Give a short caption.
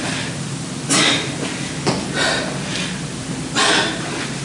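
A woman breathing hard from exercise.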